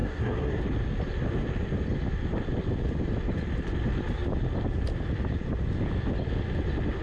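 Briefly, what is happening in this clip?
Wind buffeting the microphone and road noise from an Emove Cruiser electric scooter under way.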